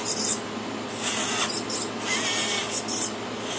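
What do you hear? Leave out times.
Mini RC crawler truck's small electric motor and gears whining faintly as it drives, with a few short high squeaks.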